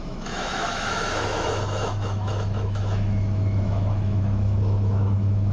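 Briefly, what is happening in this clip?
Metro-Cammell MLR electric train starting away from a station, heard from inside the car.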